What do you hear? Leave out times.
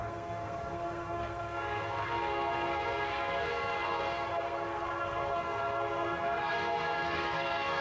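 Nathan K5LA five-chime locomotive air horn, a Holden double-tagged casting, sounding one long steady chord that grows louder as it is held.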